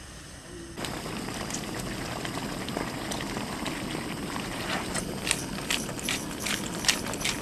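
Food sizzling in a hot pan, starting about a second in, with sharp pops and crackles that grow denser in the second half; it cuts off suddenly near the end.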